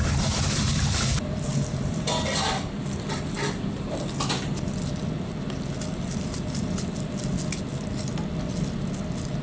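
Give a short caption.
Kitchen handling sounds while pork cutlets are breaded: a scoop and gloved hands working through flour and breadcrumbs in stainless steel trays, with scattered clinks and knocks of utensils on metal over a steady low hum.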